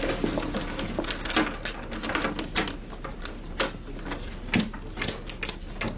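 Irregular sharp clicks of poker chips being tossed and a pocket watch being handled at a card table.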